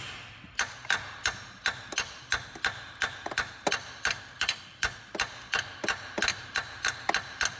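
Hammer tapping the alternator's mounting studs in their bracket, a steady run of sharp metal-on-metal taps, about three a second, each with a short metallic ring, starting just under half a second in.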